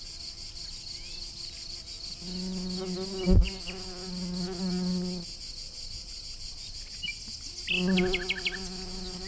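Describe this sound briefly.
A flying insect's wings buzzing at a steady pitch, passing in three stretches, over a steady high chirring of insects in the grass.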